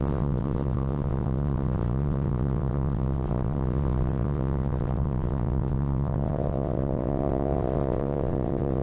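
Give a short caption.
Honda Civic Si's turbocharged 1.5-litre four-cylinder, fitted with a PRL high-volume intake, being driven hard: the engine note climbs in pitch, drops at a shift and climbs again.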